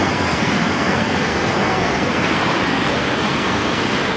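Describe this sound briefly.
Ocean surf breaking and washing ashore: a steady, continuous rush of water.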